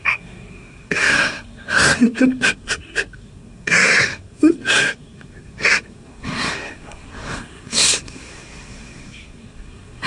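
A man sobbing: sharp gasping, sniffling breaths in short, uneven bursts with brief pauses between, and a few small voiced catches.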